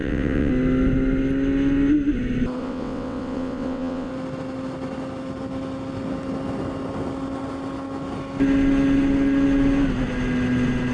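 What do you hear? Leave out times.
Motorcycle engine pulling at highway speed.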